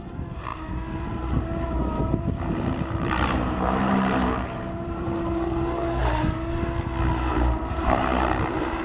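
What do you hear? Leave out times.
Electric SAB Goblin 770 RC helicopter in flight: the main rotor whirs over the electric motor's whine. The pitch bends up and down and the loudness swells and dips repeatedly as it is flown through manoeuvres.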